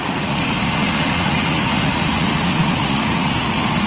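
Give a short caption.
Medical helicopter idling on the ground with its turbine running and rotors turning: a steady engine and rotor noise.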